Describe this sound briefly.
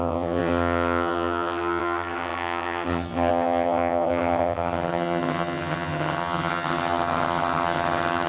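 Ford Falcon Pursuit 250 ute's V8 driven hard, its engine pitch climbing under acceleration and dropping at each gear change or lift, several times over.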